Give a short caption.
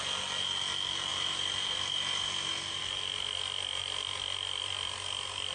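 Festool Trion jigsaw cutting a window opening through a motorhome's 30 mm sandwich wall of glass-fibre (GRP) skins over insulating foam. It runs steadily under load with a high whine.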